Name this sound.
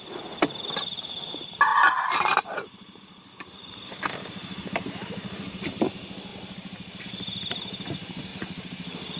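engine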